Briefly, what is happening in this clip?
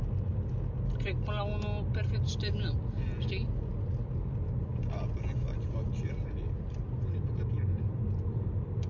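Steady low rumble of a car's engine and tyres, heard from inside the cabin while driving, with short pitched sounds coming and going over it.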